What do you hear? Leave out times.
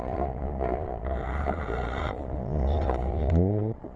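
Off-road 4x4's engine running close by.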